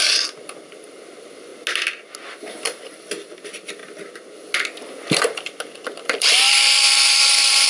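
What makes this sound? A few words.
electric screwdriver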